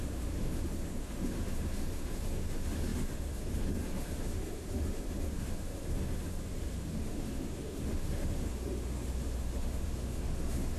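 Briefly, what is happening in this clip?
A Heuliez GX337 city bus on the move, heard from inside: its Iveco Tector 7 six-cylinder 6.7-litre diesel runs under way, with road noise. A low steady hum drops in and out several times.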